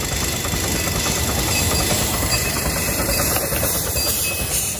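The Little Puffer miniature steam train running, a steady dense noise without clear breaks.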